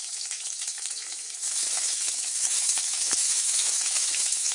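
Onion pieces sizzling in hot oil in a metal kadai, freshly added for a tadka, with a spatula clicking and scraping against the pan as they are stirred. The sizzle grows louder about one and a half seconds in.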